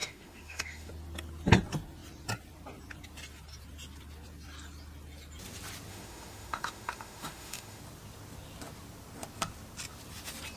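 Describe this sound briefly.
Metal parts of a Robin EC10 two-stroke engine being handled during disassembly: scattered clinks and knocks of metal on metal and on the work mat.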